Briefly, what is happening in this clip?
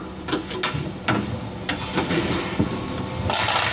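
Knocks and clinks of metal parts being handled.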